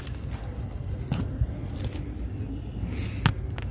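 Soft rustling and scraping of a hand working in potting soil and onion leaves while pulling onions, with a few small clicks and one sharp tap about three and a half seconds in, over a low steady rumble.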